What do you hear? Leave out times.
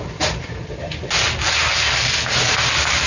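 Small paint roller rolling black paint onto a flat panel.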